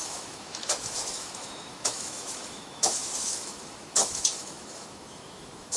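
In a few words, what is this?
rustling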